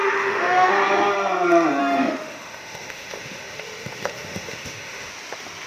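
A cow mooing once: a single long call of about three seconds that drops in pitch as it ends.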